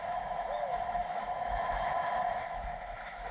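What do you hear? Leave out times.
Boat engine running at a steady, slightly wavering pitch, with water rushing past the hull.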